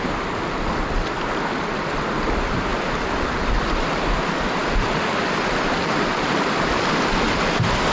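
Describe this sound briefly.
Rushing whitewater of a river rapid, growing steadily louder as the boat runs into it, with heavy rain falling on the water. A few brief low knocks stand out.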